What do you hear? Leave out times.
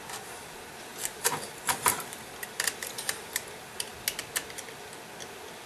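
Brass grandfather clock movement being handled during reassembly: scattered light metallic clicks and taps of its parts and a small hand tool.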